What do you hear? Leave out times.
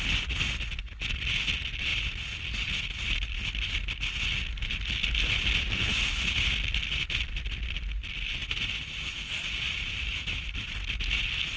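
Small camera drone's propellers buzzing steadily, with wind buffeting the microphone.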